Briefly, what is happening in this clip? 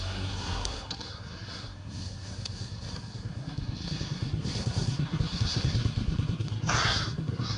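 Motorcycle engine running at low speed.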